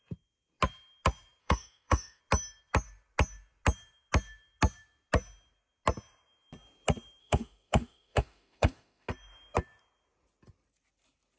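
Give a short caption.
Axe blows on wood.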